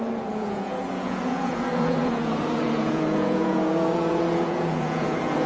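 Several Formula Renault 2.0 single-seaters' four-cylinder engines running at high revs on track. A louder engine note joins about two seconds in and holds a steady pitch over the others.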